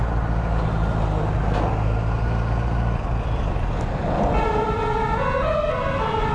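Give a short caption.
Kawasaki Z900's 948 cc inline-four running steadily under way, with road and wind noise.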